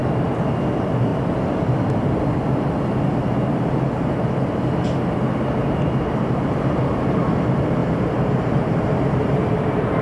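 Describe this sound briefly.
Boeing 777 turbofan engines running.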